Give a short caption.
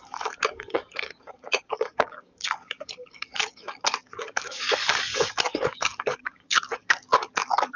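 Close-miked chewing of golgappa: crisp fried puri shells crunching and crackling in the mouth, with wet squishing from the fillings.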